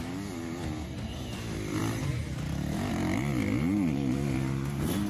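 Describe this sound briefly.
Dirt bike engine running steadily.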